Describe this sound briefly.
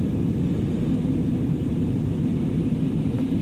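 Airliner cabin noise: the steady low roar of the engines and airflow heard from inside the cabin, unchanging throughout.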